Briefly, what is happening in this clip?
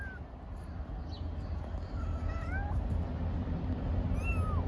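A tabby kitten mewing.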